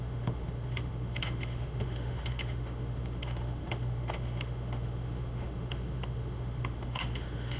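Light, scattered plastic clicks and taps of fingers working cable connectors loose from a computer motherboard, with one sharper click near the end, over a steady low hum.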